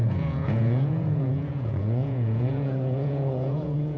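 Race car engines on a dirt track revving up and down through the corners. The pitch rises and falls about once a second.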